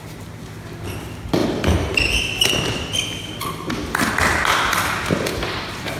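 Lábtoll-labda rally on a sports-hall floor: sharp taps of the feathered shuttlecock being kicked, footfalls and short sneaker squeaks. These start about one and a half seconds in.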